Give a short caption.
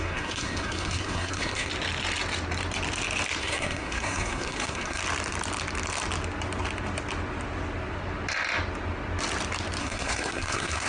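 Plastic packaging rustling and crinkling as it is handled, with a few sharp clicks and knocks of small parts spread through, over a steady low hum.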